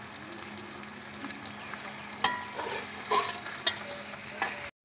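Chicken pieces frying in oil in an aluminium pot, sizzling steadily, while a metal spatula stirs them and scrapes and knocks against the pot several times in the second half.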